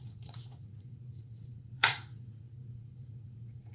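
A plastic lotion bottle being handled: faint small clicks and rustles, then a single sharp click about halfway through.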